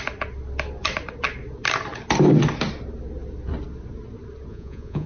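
Hot glue gun clicking as its trigger is squeezed to feed glue, a quick irregular run of light clicks, followed by a single dull knock a little before the middle.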